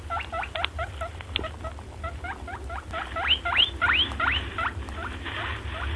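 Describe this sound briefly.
A hare squeaking in quick runs of short, high, rising and falling notes over a steady low hum.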